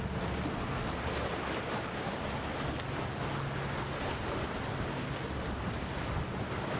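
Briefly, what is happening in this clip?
Cruisers Yachts 540 Sports Coupe motor yacht running at speed: a steady low engine drone under the rush of its bow wave and wake on choppy water, with wind buffeting the microphone.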